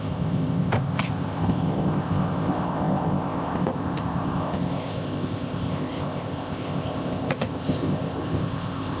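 Pool balls clacking on a mini pool table: a few sharp clicks of cue tip on cue ball and ball on ball, one about half a second in, another a few seconds later, and a quick double click near the end. A steady low hum runs under them.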